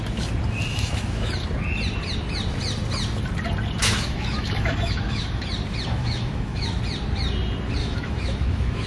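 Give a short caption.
Birds calling: rapid short chirps repeat throughout, with a number of longer calls, some holding a pitch and some falling, over a steady low background noise.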